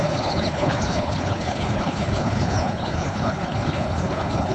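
Small birds chirping and trilling in short high calls, over a faint steady low rumble.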